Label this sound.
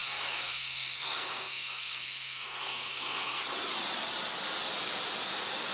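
gas torch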